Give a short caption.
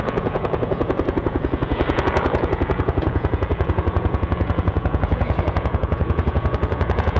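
Bell UH-1 Iroquois (Huey) helicopter in flight, its two-bladed main rotor beating in a fast, steady rhythm.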